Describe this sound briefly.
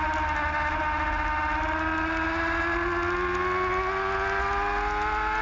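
Sport motorcycle engine heard from onboard at track speed.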